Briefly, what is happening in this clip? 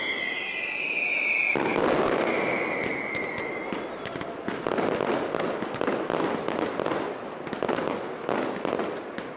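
Fireworks display.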